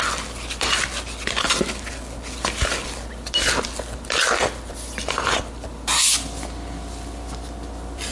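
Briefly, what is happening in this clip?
Scattered short rustling and scraping sounds with a few sharp clicks, irregularly spaced, as of things being handled.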